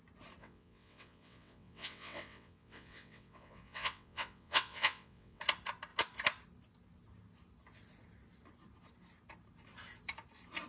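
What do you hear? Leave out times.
Handling clicks and knocks from a vintage Imperial 127 Reflex plastic box camera as it is turned over and its back is opened.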